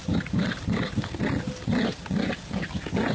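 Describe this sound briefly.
Dogs growling in rapid, pulsing bursts while tugging on a rope toy.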